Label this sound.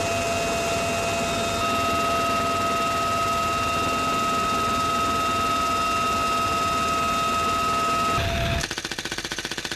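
machine gun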